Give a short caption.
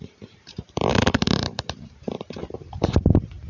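Handling noise on a hand-held phone.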